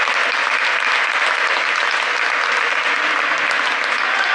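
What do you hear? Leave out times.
Concert audience applauding, a dense, steady clapping of many hands with no let-up.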